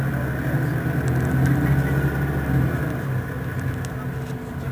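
Mercedes-Benz Citaro city bus's rear-mounted engine idling steadily with a low hum while the bus stands at a stop, easing off slightly in the last couple of seconds.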